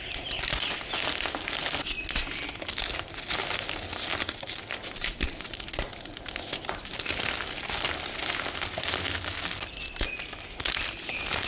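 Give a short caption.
Reformed gym chalk crushed and crumbled in bare hands: irregular crunches and sharp snaps as chunks break, with soft powdery crumbling between them.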